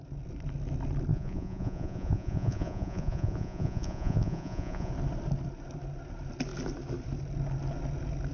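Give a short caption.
Mountain bike rolling fast over a dirt and gravel trail: a steady rumble of the knobby tyres on the ground, broken by sharp rattles and knocks as the bike hits bumps.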